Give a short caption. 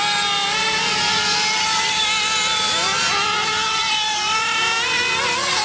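Several nitro RC late model cars racing round a dirt oval, their small two-stroke glow engines whining high. Each engine's pitch rises and falls as the cars accelerate down the straights and back off for the turns.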